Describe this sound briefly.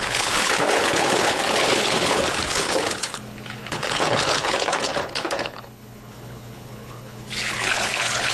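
Ice cubes poured from a bag into a stainless steel tub.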